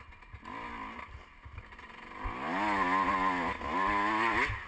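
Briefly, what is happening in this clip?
Dirt bike engine revving hard under load up a steep dirt hill, its pitch wavering with the throttle.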